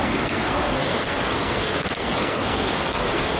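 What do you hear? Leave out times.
Rainforest insect chorus.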